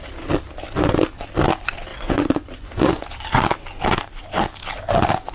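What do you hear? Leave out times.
A person chewing a mouthful of crushed ice.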